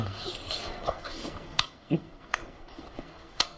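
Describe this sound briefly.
Close-up eating sounds: a man chewing pork and rice with his mouth full, with irregular wet clicks and smacks and fingers working rice on a steel plate.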